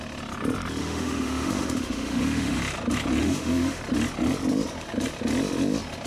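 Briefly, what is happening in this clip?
Yamaha YZ250X two-stroke single-cylinder dirt bike engine lugging at low revs under load, with repeated short throttle blips that rise and fall in pitch.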